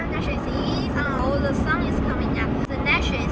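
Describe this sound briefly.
Steady low road and engine rumble heard inside the cabin of a moving car. A voice is heard at moments over it.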